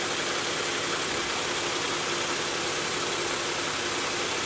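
Toyota Sienna's engine idling steadily, an even, unchanging sound with a faint hum, while its alternator carries a charging load of about 260 watts.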